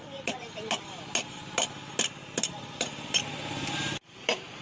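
Hand hammer striking a steel plough disc on an anvil, sharp blows about two a second. A steady hiss rises briefly and cuts off suddenly near the end, then two more blows follow.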